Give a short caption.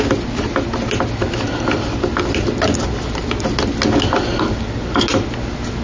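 Scattered light metallic clicks and taps as the half-nut parts of an Atlas 618 lathe's apron are handled and fastened with a screwdriver.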